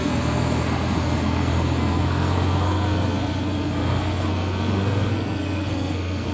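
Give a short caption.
Sonalika 35 tractor's diesel engine running steadily under load as it pulls a trolley heaped with sand, its hum slowly fading as the tractor moves away.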